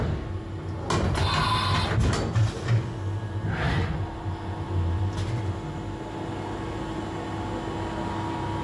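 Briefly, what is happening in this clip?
A powered Haas VF-2 machining center hums steadily, with a few constant tones. Several clunks and longer sliding rattles of its sheet-metal enclosure doors sound over the hum.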